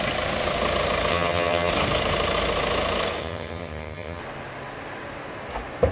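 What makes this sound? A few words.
car engine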